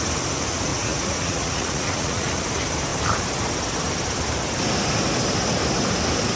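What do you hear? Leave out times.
Mountain stream rushing over and between rocks.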